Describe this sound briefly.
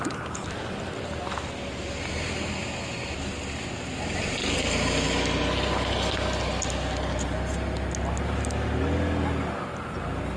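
A few sharp clicks as fishing tackle is handled.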